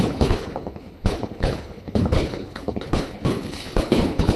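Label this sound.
fireworks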